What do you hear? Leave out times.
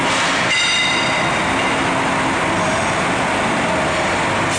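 Loud, steady noise of heat-treatment plant machinery: a constant hissing rush with faint high whines that come and go.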